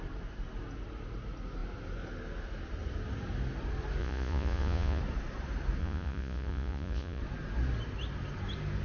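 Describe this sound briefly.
Street traffic: cars passing and idling at junctions.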